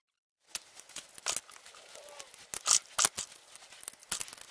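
Irregular small clicks and scrapes from a screwdriver and fingers working the wires and terminals in a mini mill's plastic control box, starting after a brief silence, with the sharpest clicks near the middle.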